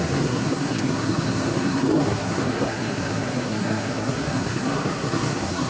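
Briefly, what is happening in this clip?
Steady motor hum of a dental suction unit running during an oral surgery.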